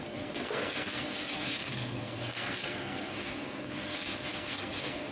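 Whiteboard wiped with a cloth: soft rubbing strokes repeating in quick succession, with a single knock against the board about a second in.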